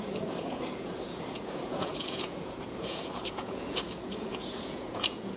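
A person eating fried instant noodles off a fork: soft chewing with a few scattered wet mouth clicks and smacks, picked up close by a clip-on microphone.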